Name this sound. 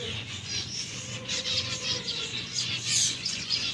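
parrot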